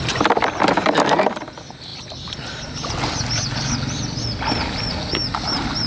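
Freshwater clams clattering into a plastic basin in a quick burst of clicks for about a second, then a high chirping call repeated about four times a second.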